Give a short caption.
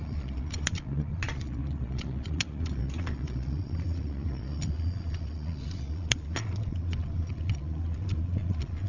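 Bicycle being ridden on a paved street: a steady low rumble, wind on the microphone and tyres on the road, with many small sharp clicks and rattles from the bike's parts.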